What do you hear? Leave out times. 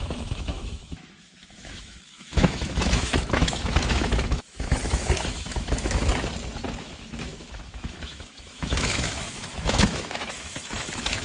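Mountain bikes riding over a rough, rocky dirt trail: tyres crunching over dirt and stones, with repeated knocks and rattles as the bikes hit rocks and roots.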